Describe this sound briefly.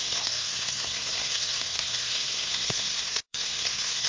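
Onions and chopped vegetables sizzling in hot oil in a frying pan, with a spoon clicking and scraping against the pan as they are stirred.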